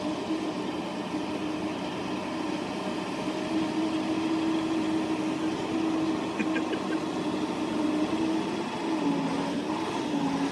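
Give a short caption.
Diesel engine of a log-laden truck running steadily under load while it drives through a river.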